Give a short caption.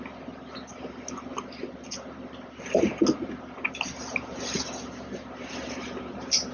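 Close-miked mouth sounds of eating ice cream off a metal spoon: soft, wet chewing and lip smacks in scattered, irregular sharp clicks, over a faint steady hum.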